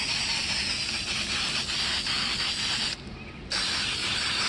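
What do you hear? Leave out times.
Aerosol spray paint can spraying in two long hisses.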